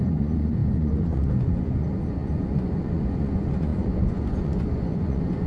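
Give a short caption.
Airbus A321 jet engines and airframe heard from inside the passenger cabin while taxiing: a steady low drone with a few held whining notes on top.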